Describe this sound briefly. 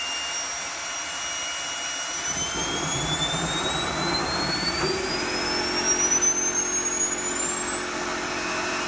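Homemade turbojet engine built from a turbocharger, running loud. Its turbine whine rises steadily in pitch as it spools up over a rushing hiss.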